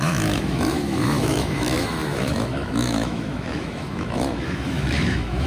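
Several four-stroke supercross dirt bikes riding the track, their engines revving up and down over and over as the riders work the throttle.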